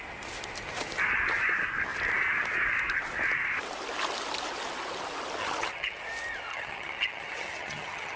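A harsh bird call lasting about two and a half seconds, followed later by a few short high pips about a second apart.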